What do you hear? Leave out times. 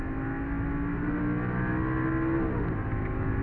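Lamborghini engine under hard acceleration, heard inside the cabin on a race track.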